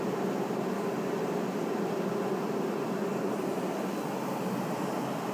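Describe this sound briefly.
Steady cabin noise of a McDonnell Douglas MD-83 airliner in flight, heard from a forward seat: the rush of airflow over the fuselage with the drone of its tail-mounted Pratt & Whitney JT8D turbofans.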